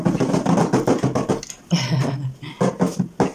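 A child's hands drumming quickly on the top of a cardboard keyboard box, pretending to play it like a piano: a fast patter of taps that pauses briefly about halfway through.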